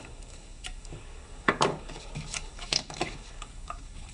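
Small metal parts clicking and clattering as a lawn-mower carburetor is worked with a screwdriver and handled, a handful of sharp ticks and knocks, the loudest about two seconds in.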